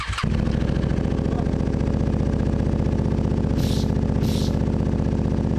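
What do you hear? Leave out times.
Honda VTR250's V-twin started up.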